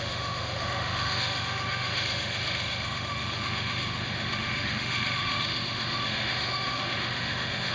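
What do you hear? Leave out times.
Diesel locomotive of a Union Pacific freight train running, a steady low engine hum with the rumble of the passing train.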